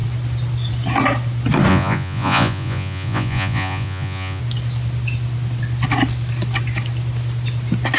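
A cat pouncing and pawing at a feather wand toy beside cardboard: a few short scuffs and rustles, the loudest about one and a half seconds in, a few more over the next second and another pair near the end, over a steady low hum.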